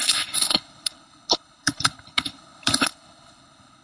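Keystrokes on a computer keyboard: a handful of separate sharp clicks spread over the few seconds, the loudest about three seconds in.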